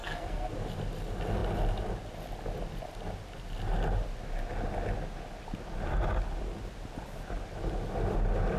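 Muffled underwater rumble and swishing as a plastic sand scoop is shaken on the sea floor, sifting sand and shells, swelling every couple of seconds.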